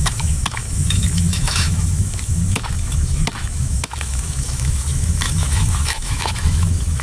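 Large knife scraping and cutting into a whole fish on a board, giving irregular sharp knocks and clicks about once a second, over a steady low rumble.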